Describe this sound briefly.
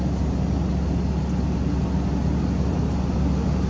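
Steady background noise with a constant low hum, unchanging throughout.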